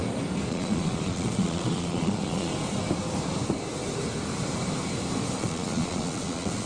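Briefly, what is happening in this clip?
Steam-hauled train moving slowly along a station platform, heard from an open carriage window.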